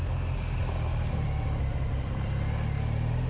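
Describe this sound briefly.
An off-road vehicle's engine running as it drives along a dirt track. The engine note rises and falls with speed.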